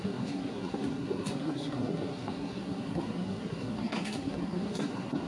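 Cabin noise of an Airbus A380 taxiing: a steady low rumble from the engines and the wheels rolling over the taxiway. Three sharp clicks come in the second half.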